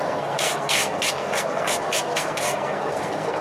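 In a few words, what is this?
brush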